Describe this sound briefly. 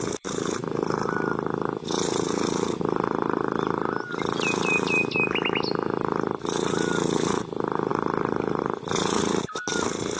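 Long-haired grey tabby cat purring steadily and loudly.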